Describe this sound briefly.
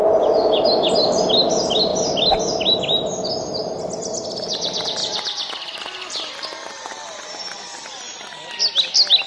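Birds chirping in three runs of quick, high notes.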